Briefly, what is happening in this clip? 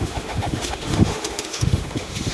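Domestic pigeons cooing in short low calls, with occasional brief flutters of wings as birds take off and land.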